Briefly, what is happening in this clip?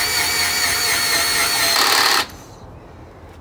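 Cordless drill driving a screw into the bench's wooden frame.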